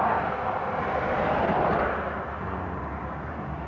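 A passing vehicle: a broad rushing noise that swells at the start and again about two seconds in, then fades, over a low steady hum.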